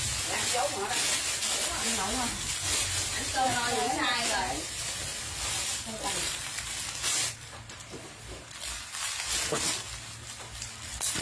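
Plastic bags of packaged clothing rustling and crinkling as they are handled and shuffled through a pile, with a few sharper crackles.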